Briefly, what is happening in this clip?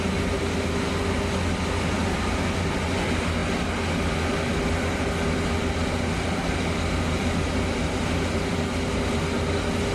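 Car driving at a steady speed through a road tunnel: a continuous low engine and tyre rumble with a steady drone.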